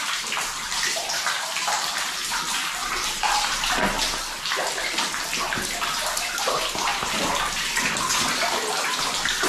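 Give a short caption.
Water running and splashing: a continuous wash dotted with many small, irregular splashes and drips.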